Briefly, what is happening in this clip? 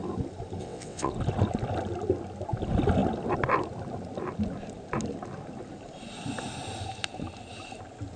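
Muffled underwater sound heard through a camera housing: a scuba diver's breathing.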